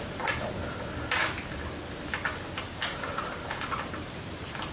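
A handful of faint, irregular metal clicks and ticks as a keysert installation tool is turned by hand into a freshly tapped exhaust manifold bolt hole in an aluminium cylinder head.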